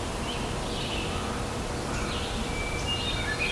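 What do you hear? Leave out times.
Small birds chirping and twittering throughout, many short high calls one after another, over a faint steady hum.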